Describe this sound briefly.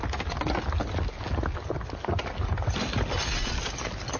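Building collapse.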